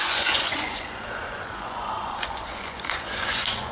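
Cardboard gift box being opened by hand: a short burst of scraping and rubbing in the first second as the flap and contents are handled, then a few fainter rustles near the end.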